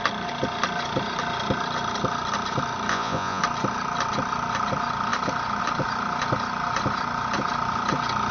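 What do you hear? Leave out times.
Antique Stuart No. 9 model steam engine running on compressed air at about 10 psi.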